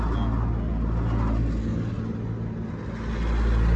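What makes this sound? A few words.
condenser fan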